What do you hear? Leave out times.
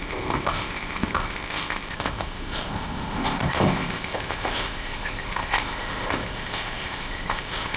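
Keys pressed one at a time on a Dell Inspiron 1200 laptop keyboard while a password is typed: scattered, irregular clicks.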